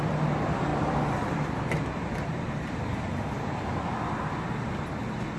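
Steady road traffic noise from passing cars, with a single light click about one and a half seconds in.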